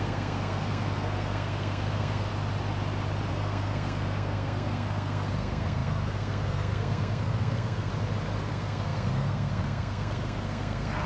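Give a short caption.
Rushing mountain creek water with a Chevrolet Colorado ZR2 pickup's engine running low and steady as it drives through the stream crossing.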